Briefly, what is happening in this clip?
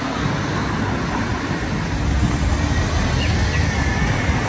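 Street ambience: a steady rumble of car traffic on a city street.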